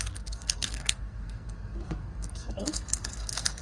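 Plastic-and-paper blister pack of a microneedling nano cartridge being torn open and handled: a run of crinkles, tearing and small plastic clicks.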